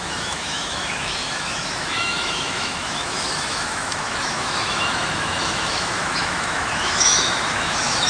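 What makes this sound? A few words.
bird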